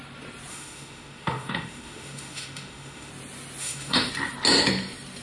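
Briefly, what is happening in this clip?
Clanking metal as an electric hub motor is set into a dynamometer's steel fixture.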